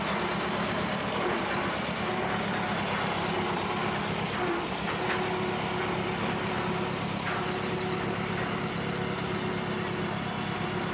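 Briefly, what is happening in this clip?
Chamberlain R1250 tractor crane's Perkins diesel engine running steadily as the machine is driven.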